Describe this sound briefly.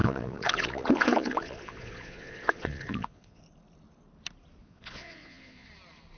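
Water splashing and sloshing at the surface as a hand-held smallmouth bass is let go into the river and kicks away.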